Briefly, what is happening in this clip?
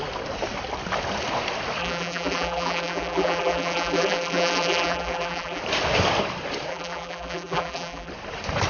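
African elephants splashing and sloshing water as they wade and drink at a waterhole, with irregular splashes from trunks and feet.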